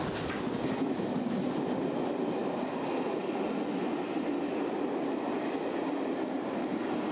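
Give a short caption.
Merchant Navy class steam locomotive 35028 Clan Line sounds its whistle.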